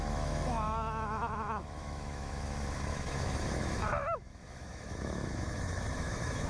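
Mini moto's small engine running steadily as the bike rolls along, the note falling away and dropping in loudness about four seconds in before picking up again.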